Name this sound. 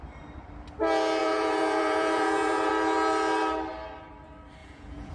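train horn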